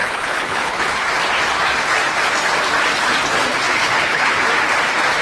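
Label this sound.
audience applause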